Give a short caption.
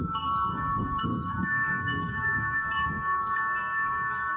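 Chimes ringing: struck metal tones at a handful of fixed pitches, overlapping and sustaining.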